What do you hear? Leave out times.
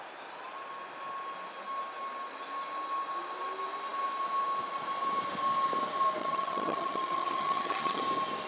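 NS Sprinter Lighttrain electric multiple unit pulling away.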